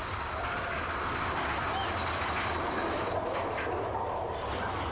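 Mine-train roller coaster running along its track with a steady low rumble. Riders' voices can be heard over it.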